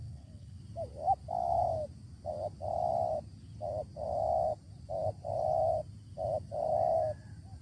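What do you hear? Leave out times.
Spotted dove cooing in low, repeated coos.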